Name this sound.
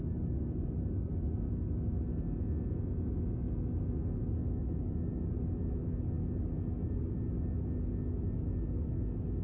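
airliner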